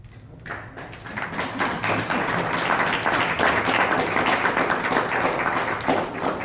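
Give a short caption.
Audience applauding.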